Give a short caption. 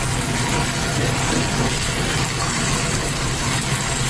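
Chicken pieces with onion and tomato frying in oil in a pan, a steady sizzle.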